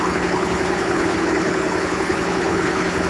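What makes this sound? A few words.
machine hum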